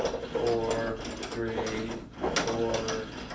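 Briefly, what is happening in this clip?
Low-voltage electric drive and gearing of a motorised rotating arm running continuously, a whirring, clicking mechanical sound that pulses in a quick even rhythm as the arm turns at about 30 RPM.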